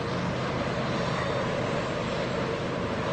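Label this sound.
freight train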